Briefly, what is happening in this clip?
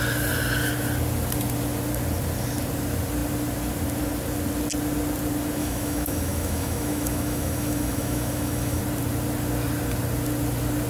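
Steady low hum of a running computer.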